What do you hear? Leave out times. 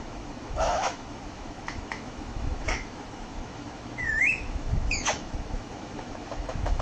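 Alexandrine parakeet making a series of short clicks and squawks.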